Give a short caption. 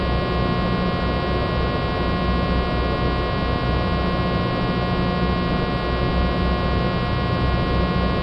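Steady, buzzy electrical mains hum.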